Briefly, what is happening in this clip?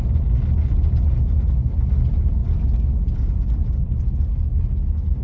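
Road noise inside a moving car: a steady low rumble of tyres and engine.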